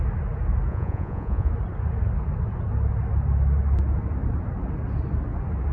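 Steady low outdoor background rumble, swelling slightly about two and a half seconds in, with a single sharp click about three and a half seconds in.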